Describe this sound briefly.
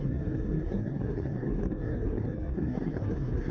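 Steady wind rushing over the camera microphone on a moving Yamaha XMAX scooter, with the scooter's engine and road noise running underneath at an even level.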